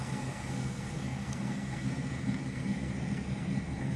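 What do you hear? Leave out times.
1951 Ford's lightly modified flathead V8.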